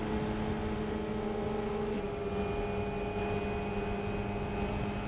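Race-car engine of a 1969 Macon MR7 Formula Ford, a 1600 cc Ford Kent four-cylinder, running hard at high revs on full throttle through fast uphill bends. Its steady note drops a little in pitch about two seconds in, then holds, over heavy wind and road rush.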